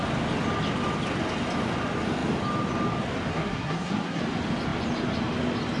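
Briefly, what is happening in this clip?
Jet engines of a four-engine UPS Boeing 747 freighter landing.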